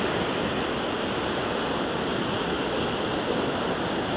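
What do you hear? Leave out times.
Ocean surf breaking close by, with foamy wash rushing up and draining back over the sand in a steady roar.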